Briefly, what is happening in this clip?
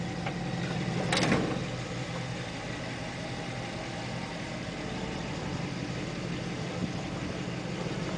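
A 1974 Jeep Cherokee's carbureted AMC 401 V8 running slowly at low revs as it crawls over dirt.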